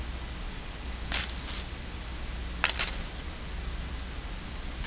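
Steady low electrical hum, with a few brief rustles and a sharp click as painted cardboard cutouts are handled and held up, about a second in and again near three seconds.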